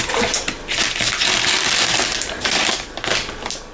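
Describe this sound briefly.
Wrapping paper crinkling and rustling as a wrapped gift is unwrapped by hand.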